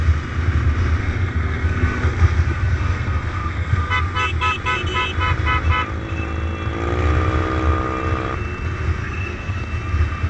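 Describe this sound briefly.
Motorcycle riding at road speed, a steady engine and wind rumble.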